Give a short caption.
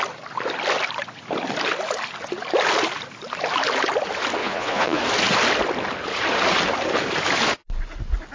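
Waterfowl calling.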